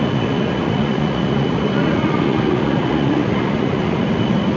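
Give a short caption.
E7 series Shinkansen trainset standing at the platform, its onboard equipment giving a steady hum with a faint high whine.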